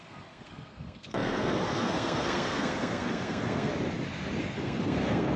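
Loud wind noise on the microphone mixed with sea surf. It cuts in abruptly about a second in, after a quieter stretch of background noise.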